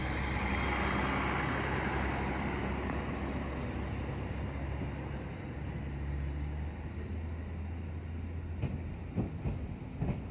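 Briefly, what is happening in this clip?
A diesel train pulling out of the station.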